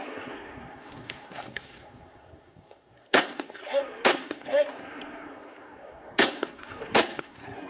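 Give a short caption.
Semi-automatic AR-style rifle fired from prone.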